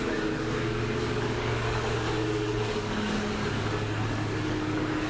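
Steady low mechanical hum, with a few faint tones that shift slightly in pitch.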